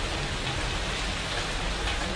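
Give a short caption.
Steady rain falling on leafy shrubs, a dense patter of drops, with a low rumble underneath.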